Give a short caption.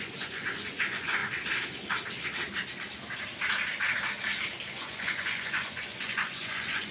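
Steady rain, with water splashing and running and many separate drop hits close by.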